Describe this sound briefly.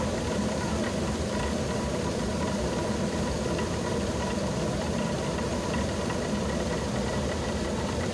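Water rushing down a narrow stone channel with a loud, steady hiss.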